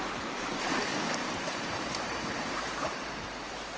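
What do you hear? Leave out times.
Small waves breaking and washing up onto a sandy beach.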